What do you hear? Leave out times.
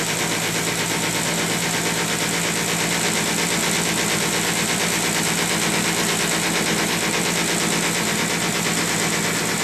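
Small passenger ferry's engine running steadily under way, heard from aboard: a constant, even drone with a low hum that holds the same pitch and level throughout.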